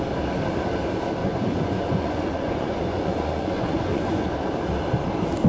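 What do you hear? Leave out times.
A suburban passenger train coach running at speed, heard from inside at the window: a steady rumble of wheels on the rails.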